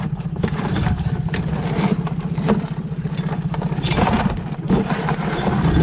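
Boat engine idling steadily, with scattered clicks and knocks as the blue crabs and the crab pot are handled.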